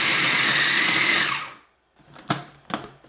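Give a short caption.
Food processor motor running with a steady high whine, blending salt and honey into homemade peanut butter.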